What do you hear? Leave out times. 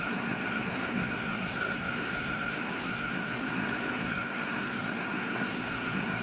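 Two-stroke Stihl chainsaw held at high revs, ripping lengthwise through a log to mill lumber, with a loud, steady engine note that holds its pitch throughout.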